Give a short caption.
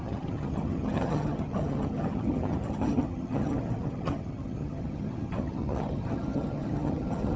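Komatsu D85EX crawler dozer at work: its diesel engine runs under load while the steel tracks clank and rock and soil scrape and knock under the blade, with the effort swelling several times.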